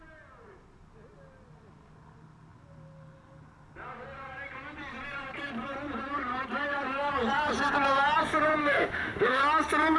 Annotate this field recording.
cycle race, the city, the country & me: july 2, 2011